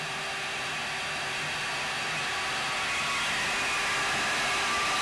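DeWalt DWM120K deep-cut portable bandsaw running steadily as its blade cuts through steel angle iron, a steady motor whine over the hiss of the blade on the steel. At the very end the motor is let off and its pitch begins to fall as it winds down.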